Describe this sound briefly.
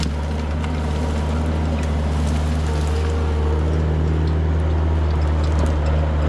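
Kubota mini excavator's diesel engine running steadily as it works.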